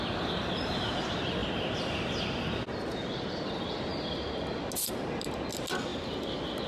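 Steady rushing background noise, with a short break about two and a half seconds in. Three or four sharp clicks come a little past the middle.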